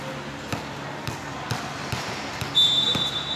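A volleyball bounced on the hardwood court, a thump about every half second or more. About two and a half seconds in, a referee's whistle blows one long steady note, the signal to serve.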